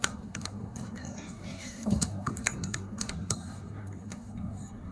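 Scattered light clicks and taps of a metal utensil against the pot and glass baking dish as thick custard cream is scooped and scraped out onto a sponge cake.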